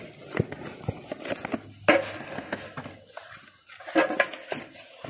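Light clicks, taps and rustling of a boxed thermostat being handled, with louder scraping noises about two seconds in and again about four seconds in.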